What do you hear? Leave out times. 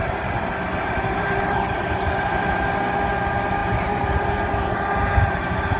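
Diesel engine of heavy farm machinery (a tractor or rice combine harvester) running steadily under load.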